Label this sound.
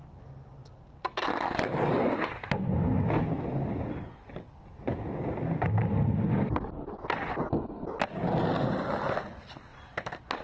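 skateboard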